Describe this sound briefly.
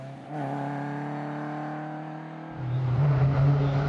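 Rally cars passing one at a time at full speed, engines at high revs, the pitch climbing and dropping through gear changes and lifts off the throttle.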